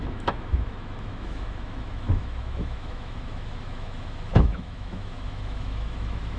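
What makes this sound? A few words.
car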